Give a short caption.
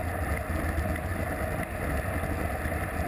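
Wind buffeting a bicycle-mounted GoPro's microphone on a fast downhill ride: a loud, steady low rumble that runs on without a break.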